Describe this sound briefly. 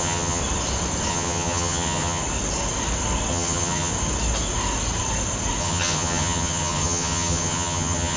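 Steady, high-pitched drone of jungle insects, with a low rumble underneath.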